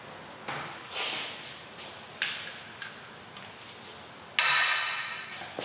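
A few short metallic knocks and clanks from tools and the wheel being handled, with one louder clattering, ringing clank a little over halfway through.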